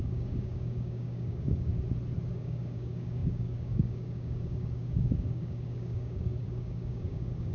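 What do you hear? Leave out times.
Thunderstorm ambience: irregular low rumbles and short thumps over a steady low hum.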